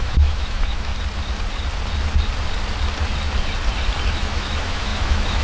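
Wind buffeting the microphone outdoors: an uneven low rumble over a steady hiss, with a faint thin high tone held in the background.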